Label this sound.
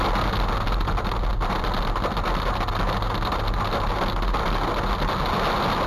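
hail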